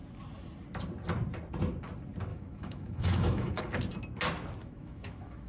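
Locker door being handled: a run of clicks and knocks, a heavy thud about three seconds in, and one last sharp knock a second later.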